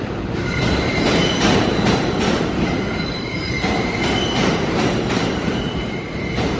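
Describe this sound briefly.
New York City Subway C train running fast over the switches in a subway tunnel: steady wheel rumble with a run of clattering clicks as the wheels cross the switch joints, and short high-pitched wheel squeals that come and go.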